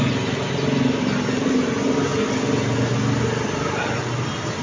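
A motor vehicle engine running close by: a low, steady rumble that swells during the first half and eases off toward the end.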